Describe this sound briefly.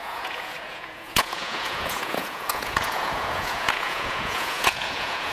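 Ice hockey faceoff and play.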